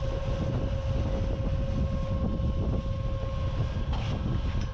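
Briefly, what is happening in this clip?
Drag-lift (téléski) bottom-station machinery running: a steady mechanical whine over a low rumble, with scattered clacks from the tow hangers and lift gear.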